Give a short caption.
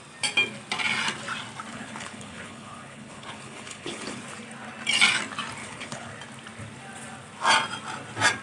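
A metal slotted spoon scraping and knocking against a metal kadhai as fried maida namkeen pieces are scooped out of hot oil.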